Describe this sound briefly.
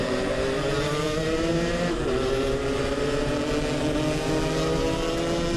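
Yamaha RX-King two-stroke single-cylinder motorcycle engine under way, revving up and dropping back repeatedly as it shifts gears and rolls off, with wind rushing past.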